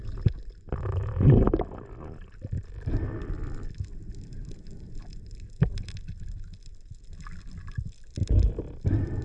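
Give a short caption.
Water surging and gurgling around an underwater camera during a spearfishing dive, with irregular knocks.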